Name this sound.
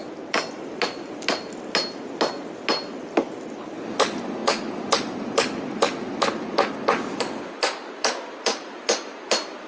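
axe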